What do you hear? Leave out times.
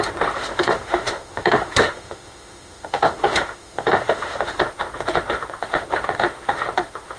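Ballpoint pen poking holes through a cardboard shoebox lid, a quick irregular run of sharp pops and taps as the tip punches through.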